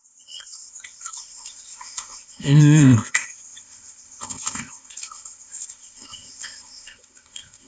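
Crickets chirping steadily in the background, with soft scattered clicks of a man eating french fries. About two and a half seconds in, a short hummed voice sound is the loudest thing.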